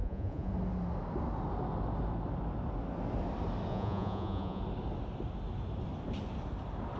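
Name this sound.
trolley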